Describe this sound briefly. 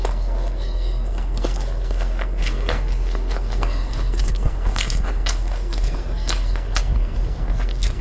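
Close-miked chewing of a mouthful of rice and curry eaten by hand, with many sharp wet mouth clicks and smacks, over a steady low hum.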